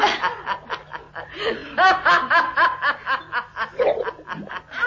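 Women laughing in quick, repeated bursts of ha-ha's.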